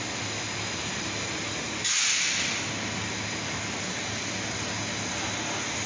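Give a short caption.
Steady industrial machinery noise in a lead-smelting cupola furnace plant: a continuous rush with a low hum.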